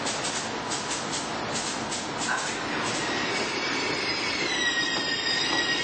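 ALn 668 diesel railcar pulling away: engine running and wheels clicking in a quick rhythm over the rail joints. From about three and a half seconds in comes a high wheel squeal lasting a few seconds.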